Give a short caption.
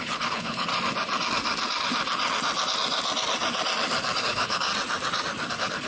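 Bachmann J11 OO-gauge model steam locomotive with a factory-fitted sound decoder running with its goods train, its chuffing mixed with the rasping rumble of model wheels on the track.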